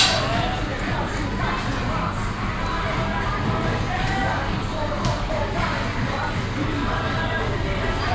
takasaki, fish supermarket
a supermarket specialised on seafood - a salesman offering several kinds of fresh fish and seaweed
international city scapes and social ambiences